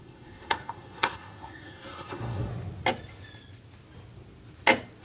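Sharp metal clicks and clinks as the number four connecting rod cap is worked loose and pulled off the crankshaft of a Ford 8N tractor engine. Four clicks in all, the last one the loudest, with a brief scraping rustle between the second and third.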